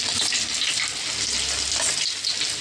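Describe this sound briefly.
Battered stuffed tofu deep-frying in a wok of hot oil.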